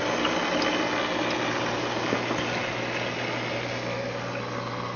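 Aquarium equipment running: a steady electric pump hum under the trickle and splash of circulating water from a small reef tank's hang-on-back power filter and protein skimmer.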